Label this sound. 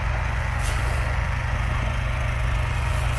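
tractor engine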